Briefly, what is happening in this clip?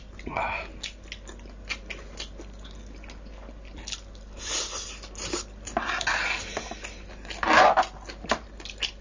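Close-miked chewing and slurping of noodles, with a metal spoon and fork clicking and scraping on a metal plate. Small clicks run throughout, with a few louder slurps.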